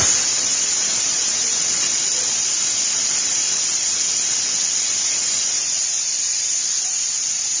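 A stovetop pressure cooker venting steam in a loud, steady hiss, its weight valve lifted by hand to release the pressure before the lid is opened. The hiss eases off slightly over the seconds.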